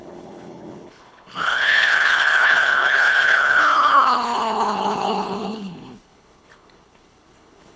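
A cat growls low and steadily for about a second. Then another cat gives a long, loud yowl that starts high and slides down in pitch over about four seconds before stopping.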